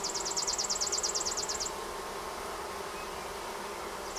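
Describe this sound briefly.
Honey bees buzzing in a steady hum at a hive entrance, many of them fanning and scenting with their Nasonov glands after finding their queen.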